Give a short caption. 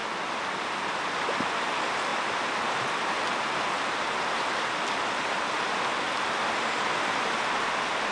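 River water rushing.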